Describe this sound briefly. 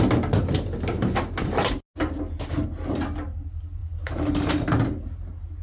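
Steel box-section bars and hand tools being handled: a run of sharp metal knocks and clanks.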